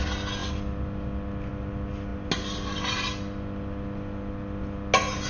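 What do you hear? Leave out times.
Metal spoon scraping and clinking against a steel pot as tomato sauce is scooped out and spread over lasagna sheets. It comes in three or four spells with pauses between.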